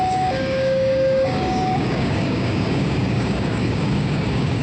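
Steady rumble of idling diesel engines. A two-note tone alternates high and low over it for the first two seconds, then stops.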